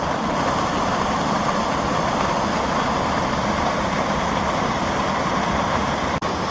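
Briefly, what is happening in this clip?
Small waterfall and stream rushing over rocks.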